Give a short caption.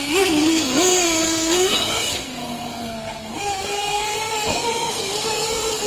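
Small two-stroke nitro engines of 1/8-scale RC racing trucks. The nearest one whines, rising and falling in pitch as the throttle is worked.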